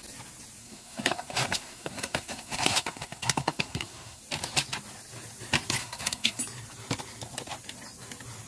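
Clear plastic blister pack of a new scooter brake shoe set being torn open and handled: a run of sharp, irregular crackles and snaps that starts about a second in.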